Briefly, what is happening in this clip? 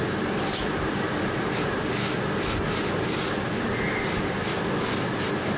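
Graphite pencil scratching on drawing paper: a series of short separate strokes as lines are sketched.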